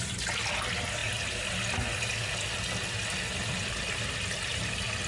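Kitchen tap running steadily into a stainless steel bowl and sink while dishes are washed, with a couple of faint knocks.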